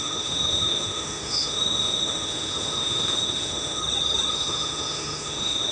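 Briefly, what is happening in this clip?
Night insect chorus: a steady, high-pitched trill that carries on throughout.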